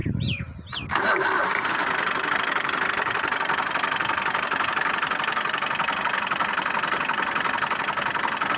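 Fiat 480 tractor's three-cylinder diesel engine cranked by the starter for about a second, catching almost at once and settling into a steady idle.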